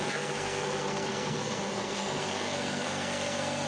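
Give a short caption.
John Deere 2038R compact tractor's three-cylinder diesel running steadily while it back-drags and grades soil with the loader bucket.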